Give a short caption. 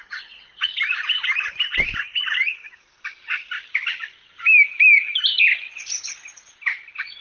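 Birds chirping and singing: bursts of rapid, high trilled notes and varied calls, broken by short pauses.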